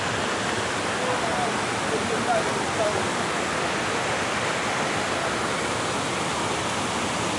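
Steady rush of river water pouring over a small rocky cascade, with faint voices in the background.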